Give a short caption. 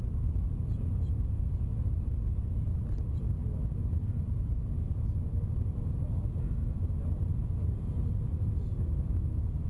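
Steady, loud low rumble inside the passenger cabin of an N700-series Shinkansen train running at speed.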